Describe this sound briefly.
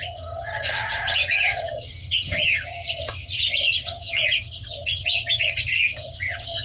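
Many birds chirping and chattering in quick high notes, over a dove cooing in a steady series of low notes.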